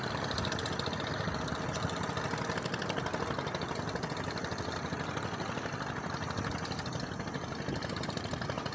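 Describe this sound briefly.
Motorboat engine running steadily at an even pace, a fast, regular firing with no change in speed.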